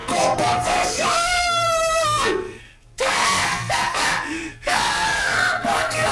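A boy screaming and yelling in rage, loud and harsh, with one long wavering scream about one and a half seconds in and a brief break just after.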